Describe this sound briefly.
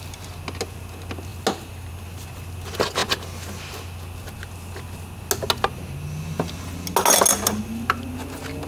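Light metallic clicks and clinks of hand tools and parts being handled under a car's hood.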